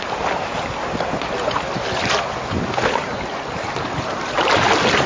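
Wind buffeting the microphone over choppy lake water, with scattered splashes and a louder rush of wind and water about four and a half seconds in.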